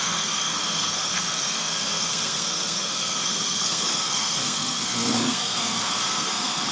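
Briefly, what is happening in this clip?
Large vertical band saw running and cutting through thick wooden blocks: a steady hissing saw noise over a low machine hum, with a few short knocks of wood being handled.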